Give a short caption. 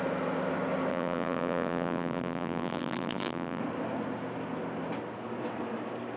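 A steady mechanical hum with a few low tones under a broad rushing noise.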